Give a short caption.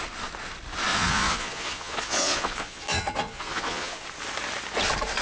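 Camping gear being handled and set up on a turf-covered floor: a string of light clicks, knocks and rustles from a folding metal frame and table gear being moved and placed, with a few sharper knocks scattered through.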